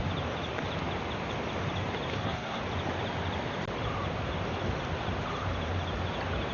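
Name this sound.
insects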